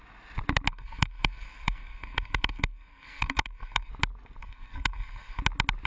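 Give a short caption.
Mountain bike descending a rough dirt course, heard from a camera on the rider: wind rushing over the microphone with a constant deep rumble, and many sharp, irregular rattles and knocks from the bike and tyres hitting bumps.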